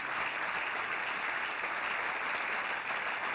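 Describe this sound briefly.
Audience applauding: a loud, steady round of clapping.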